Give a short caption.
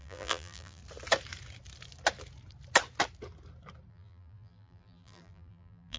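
Folding knife blade slashing and stabbing at a hand-held plastic water bottle.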